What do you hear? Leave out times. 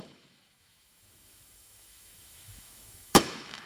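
A reloadable aerial firework shell from the Excalibur kit.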